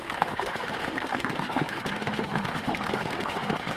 Bassin fontaine, plus de débit en ce début d'automne.